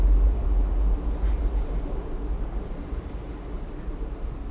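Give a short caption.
Colored pencil shading on sketchbook paper.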